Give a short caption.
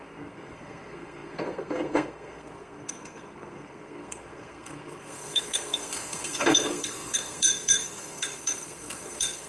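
Chopped onion and garlic frying in hot oil in a nonstick wok.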